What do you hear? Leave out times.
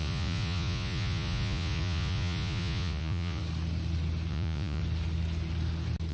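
Steak strips with onion and peppers sizzling as they fry in a skillet, turned with metal tongs.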